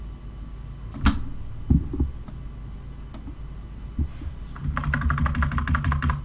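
Computer keyboard and mouse clicks at a desk: a sharp click about a second in, a few soft knocks, then a quick run of about a dozen clicks near the end.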